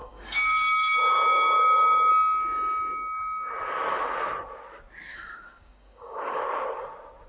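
A woman breathing heavily close to a clip-on microphone, slow breaths as she gets her wind back after cardio exercise. About half a second in, a bell-like ding rings out and fades away over about four seconds.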